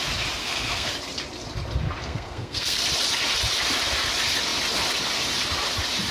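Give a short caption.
High-pressure spray nozzle on a hose, jetting water onto the roots of turnips on a mesh wash table with a steady hiss.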